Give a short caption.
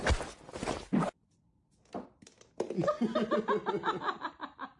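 A person laughing in a long run of quick pitched pulses that drift down in pitch, ending in a few sliding voiced sounds. Before it, a short burst of scuffling noise cuts off abruptly.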